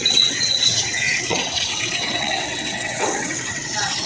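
Steady outdoor background hiss beside a road, with a few short, faint high chirps in the first second.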